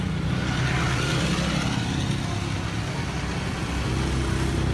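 A small engine running steadily, a low rumble with a fine flutter and no change in speed.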